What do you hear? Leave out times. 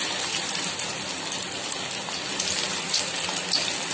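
Masala-coated prawns deep-frying in hot oil in a kadai: a steady sizzle full of small crackles.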